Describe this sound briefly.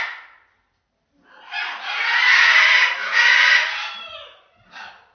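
Macaws screeching.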